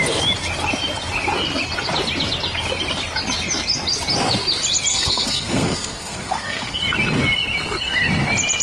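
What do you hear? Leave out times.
Many small birds chirping and twittering in the background, with a few low thumps.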